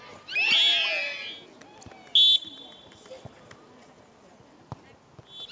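A football struck hard from a penalty kick, a sharp thud just after the start. About half a second in comes a burst of high-pitched cheering and screaming from young girls' voices, lasting about a second. Near the middle a referee's whistle gives one short, sharp blast, the loudest sound.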